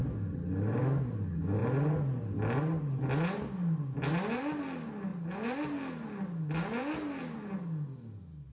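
The turbocharged RB25 straight-six of a Nissan Skyline R32 is revved through a 4-inch exhaust in a string of throttle blips, each a rising then falling pitch. The first blips are quick and short, and past halfway there are three longer pulls to higher revs before it drops back toward idle. A single sharp crack comes near the end.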